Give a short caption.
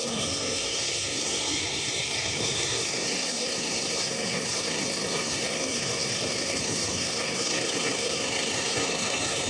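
Thin parting tool cutting into the base of a spinning arbutus goblet on a wood lathe.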